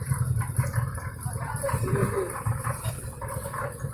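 Concrete mixer's engine running steadily with a low, pulsing drone. About halfway through there is a brief wavering cry, a voice or an animal.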